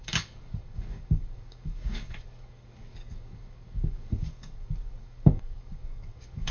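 Small metal clicks and knocks as an Allen key and screws are worked against a black anodized tailstock housing while a flange is screwed on, with light handling noise. The clicks come irregularly, the sharpest knock about five and a half seconds in, over a low steady hum.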